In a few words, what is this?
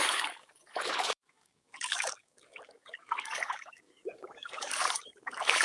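water splashing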